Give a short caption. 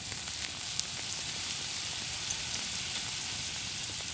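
Egg and bacon frying in a pan.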